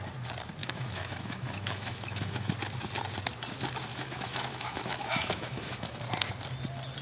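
Hoofbeats of a young horse under saddle on arena sand: soft, irregular footfalls as it goes past.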